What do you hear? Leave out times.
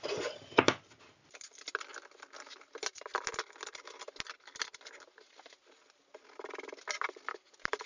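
Small hand-work noises of a wood glue-up: a stick scraping glue along a pine board edge.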